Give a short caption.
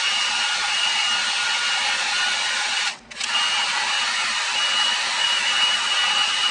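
Electric heat gun running with a steady blowing whine, flashing off freshly sprayed Duracoat aerosol coating on pistol slides.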